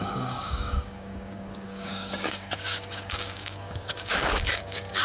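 Card packs and cards handled by hand: wrappers crinkling and rustling in short spells, with a few light taps. The loudest rustle comes about four seconds in.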